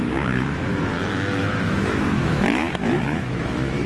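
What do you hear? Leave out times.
Several motocross bikes racing round a dirt track, their engines revving up and down and overlapping as the riders accelerate, shift and brake for corners.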